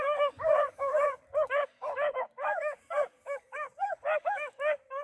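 Rabbit dogs giving tongue while running a rabbit's trail: a fast string of short, loud yelping barks, each rising and falling in pitch, three or four a second.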